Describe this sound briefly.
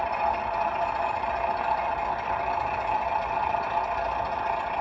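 The sound decoder in a Class 08 shunter model plays diesel engine sound through the model's small onboard speaker: a steady, tinny engine drone with little bass that slowly grows quieter.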